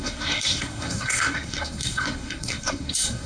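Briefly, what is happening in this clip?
A person biting and chewing segments of a freshly peeled orange: irregular wet mouth clicks and smacks.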